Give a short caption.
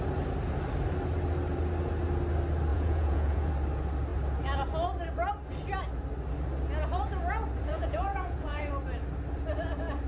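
Old Ford E350 shuttle bus under way, heard from inside the cab.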